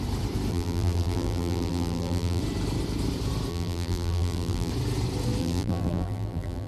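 Airboat engine and caged propeller running steadily, a loud low drone. The higher hiss drops out abruptly about five and a half seconds in.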